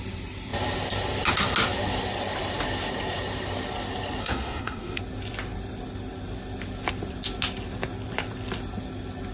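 Chopsticks tapping on a ceramic plate as slices of rolled omelette are set down: a quick run of sharp clicks about half a second in, and one more a few seconds later. Fainter light ticks follow near the end.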